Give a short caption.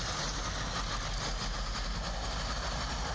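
Heavy vehicle engine running steadily, strongest in the low end, with a dense hiss of noise over it.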